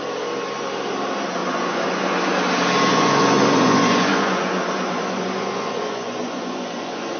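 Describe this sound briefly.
Hoover Decade 80 upright vacuum cleaner running on carpet with a steady motor whine.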